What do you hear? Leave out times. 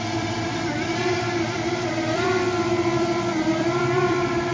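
DJI quadcopter drone's propellers whining steadily, the pitch wavering up and down as the motors change speed.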